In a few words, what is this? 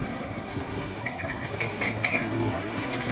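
bird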